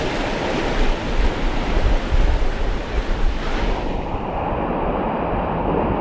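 Rushing river water with wind buffeting the microphone; the hiss of the water dulls about four seconds in.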